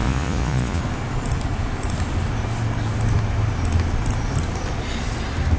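Scattered clicks of a computer mouse and keyboard while a worksheet is edited, over a steady low hum.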